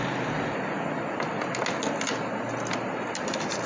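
Beaded and metal costume-jewellery necklaces clinking against one another and on the aluminium foil they lie on as they are handled and laid out: a scatter of sharp little clicks starting about one and a half seconds in, over a steady faint hiss.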